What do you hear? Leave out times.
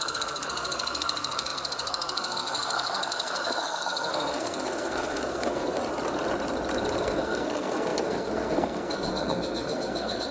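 A Roundhouse live steam garden-railway locomotive running with its train: steady rapid exhaust chuffing and steam hiss, with the coaches' wheels rolling over the track.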